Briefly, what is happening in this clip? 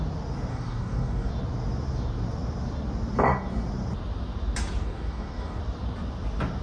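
Concrete cinder blocks knocking as they are set down on a stack of blocks.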